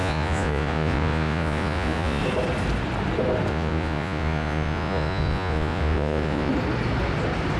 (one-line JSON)
{"title": "British Library, Greater London, Vereinigtes Königreich - British Library, London - Venue ambience a few minutes before the 'In the Field' symposium", "date": "2013-02-15 10:22:00", "description": "British Library, London - Venue ambience a few minutes before the 'In the Field' symposium.\nFive minutes later 'In the Field' - a symposium 'exploring the art and craft of field recording' - was opened vis-à-vis in the British Library's conference center. Presenters included Ximena Alarcón, Angus Carlyle, Des Coulam, Peter Cusack, Simon Elliott, Felicity Ford, Zoe Irvine, Christina Kubisch, Udo Noll – Radio Aporee, Cheryl Tipp, David Vélez, Chris Watson, and Mark Peter Wright.\n[I used a Hi-MD-recorder Sony MZ-NH900 with external microphone Beyerdynamic MCE 82].", "latitude": "51.53", "longitude": "-0.13", "altitude": "26", "timezone": "Europe/London"}